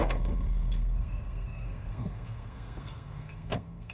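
A car engine, with a heavy low rumble in the first second settling into a steady low hum. There is a short sharp knock just after the start and another shortly before the end.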